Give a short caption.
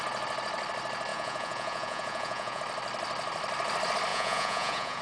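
Caterpillar D7H dozer's diesel engine running steadily as the dozer creeps back along a lowboy trailer deck.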